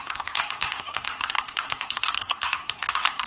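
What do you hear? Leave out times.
Typing on a DIERYA DK63 mechanical keyboard with red linear switches: a dense, steady run of keystrokes with a few short pauses.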